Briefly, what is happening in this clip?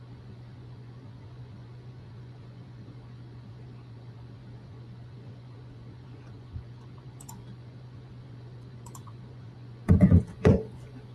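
Computer mouse clicks: a few scattered sharp clicks.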